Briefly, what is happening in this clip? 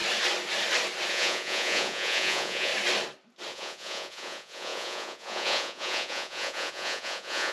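A plastering trowel scrapes over fresh hemp-lime plaster on a wall in quick repeated strokes.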